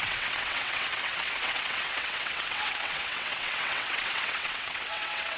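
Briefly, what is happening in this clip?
Heavy tropical rain falling steadily on grass, palm leaves and a concrete footpath, a constant even hiss.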